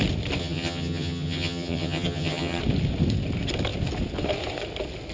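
Mountain bike riding over a dirt forest trail: tyres rumbling on the ground and the bike rattling, with wind noise on the microphone and scattered light clicks and knocks.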